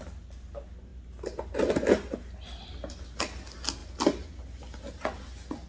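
Scissors cutting packing tape on a cardboard shipping box, with scattered clicks, scrapes and taps of the cardboard being handled; a short burst of scraping about one and a half seconds in is the loudest.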